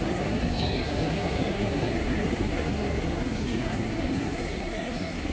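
Tobu 70000 series train pulling out of the station alongside the platform as an out-of-service train, a steady rumble of wheels on rail with a brief high squeal about half a second in.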